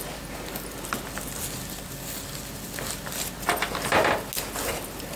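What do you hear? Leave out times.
Hands working sedum stems into a flower arrangement: scattered small clicks and rustles as stems are trimmed and pushed in.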